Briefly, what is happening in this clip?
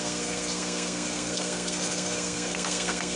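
Steady electric hum of a pump.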